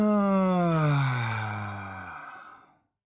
Sound effects > Human sounds and actions
Man- Sigh, weary exhalation 1
A man's weary sigh
human, voice, vocal, tired, sigh, male, exhalation